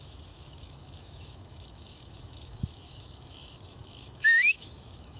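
A single sharp rising whistle, about half a second long, about three-quarters of the way through, of the kind used to call a dog back. It sounds over a faint steady high-pitched background, with one small click midway.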